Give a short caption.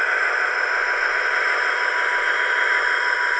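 Dapol 00 gauge Class 59 model's sound decoder playing a diesel locomotive engine through its small onboard speaker, thin and without bass.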